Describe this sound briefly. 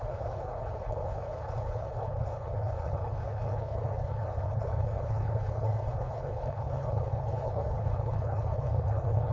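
Steady in-flight drone of an RC plane's E-flite Power 10 brushless electric motor and 11x7 propeller.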